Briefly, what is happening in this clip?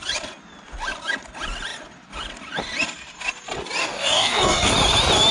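Electric RC truck running hard on battery power: a high motor whine that rises and falls again and again with the throttle, mixed with short knocks and scuffs from the truck on the ground.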